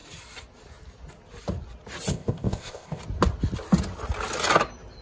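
Plastic door card of an Abarth 595 being pulled off the door: a run of clicks, knocks and scraping as the panel comes free, busiest from about two seconds in until shortly before the end.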